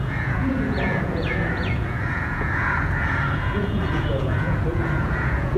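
Crows cawing among other birds calling, with three short, quick falling calls between about one and two seconds in, over a steady low background.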